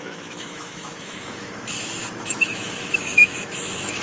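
Steel pry bar clicking and scraping against metal inside a Cat 966F wheel loader's wet-disc brake housing, with a few sharp knocks and short high squeaks after about two seconds.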